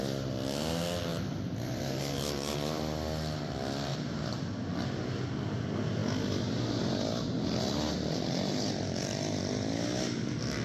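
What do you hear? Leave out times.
Several sport quads racing on a dirt track, their engines revving up and falling off as they go through the turns.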